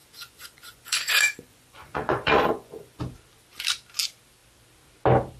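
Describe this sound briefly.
Metal parts of a reloading decapping die being unscrewed and handled.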